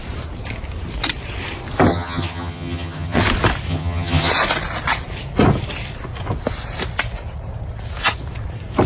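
Footsteps on dry fallen leaves: irregular crunches and clicks a second or so apart, the loudest about halfway through.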